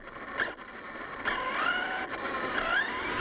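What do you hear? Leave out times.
Onboard sound of an Arrma Talion V2 RC car running on 6S. Its Castle 1717 1650kv brushless motor and gearing whine, rising and falling in pitch with the throttle, over tyre noise on asphalt.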